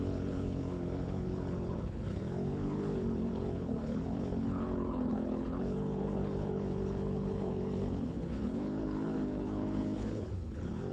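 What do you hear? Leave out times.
Can-Am ATV engines (a Renegade X-MR 1000R and an Outlander 700 X-MR) revving up and down over and over as the quads plough through deep swamp water, with water splashing and spraying.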